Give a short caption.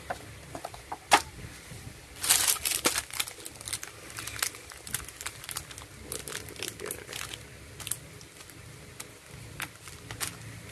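Clear plastic packaging bags crinkling and crackling in irregular bursts as hands handle packs of miniature dolls, over a low steady hum.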